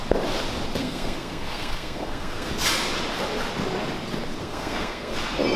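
Grappling on gym mats: gi fabric rubbing and bodies shifting and scuffing against the mat, with a sharp slap about two and a half seconds in.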